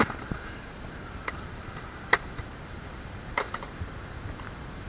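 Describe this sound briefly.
A skateboard clacking against concrete: several sharp knocks of the board's tail and wheels at irregular intervals.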